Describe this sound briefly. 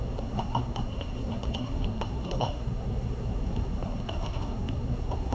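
Typing on a computer keyboard: irregular runs of key clicks, over a low steady hum.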